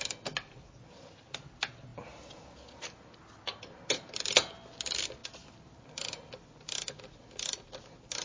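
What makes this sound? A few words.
clicking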